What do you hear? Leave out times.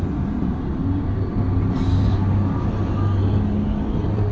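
Road traffic on a nearby bridge: a steady low rumble of passing vehicles.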